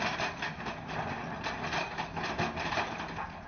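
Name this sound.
hydraulic breaker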